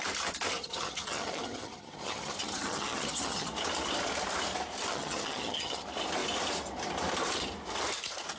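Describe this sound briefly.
Industrial shredder chewing up inkjet printers: continuous cracking and crunching of plastic housings, with sharp clinks of metal parts as the cutters bite in.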